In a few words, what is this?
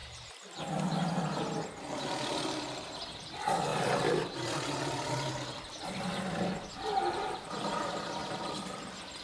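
tiger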